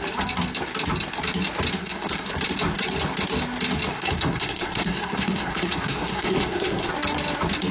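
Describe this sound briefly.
Vintage treadle straight-stitch sewing machine running, its needle ticking rapidly and steadily as it does free-motion satin stitching.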